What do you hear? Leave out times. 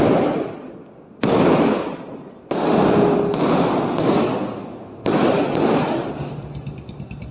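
Aerial fireworks bursting.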